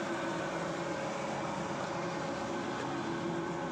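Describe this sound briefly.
A brick-making plant's pan mixer and belt conveyor running steadily, a constant mechanical hum with a churning rumble.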